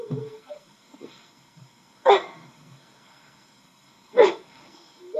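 A brief low hum, then two short, loud, high-pitched squeals about two seconds apart, each falling quickly in pitch.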